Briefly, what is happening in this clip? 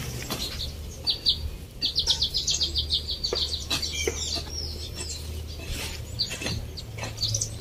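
Birds chirping faintly.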